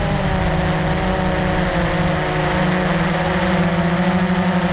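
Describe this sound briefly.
Blade 350 QX quadcopter's brushless motors and propellers buzzing steadily in flight, heard close-up from the GoPro on the aircraft.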